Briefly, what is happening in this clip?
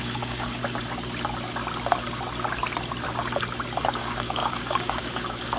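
Reef aquarium water circulation: a steady trickling and splashing of falling water, over a constant low hum of the tank's pumps.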